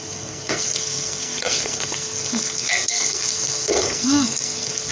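Raw mutton pieces dropped into hot oil and fried onions in an aluminium pressure cooker, sizzling loudly as they land. Sharp knocks come every second or so as the meat and ladle hit the pot, and the sizzle grows louder after the first piece, about a second in.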